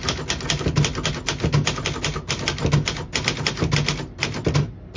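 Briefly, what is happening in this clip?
1962 Royal Dart manual portable typewriter being typed on.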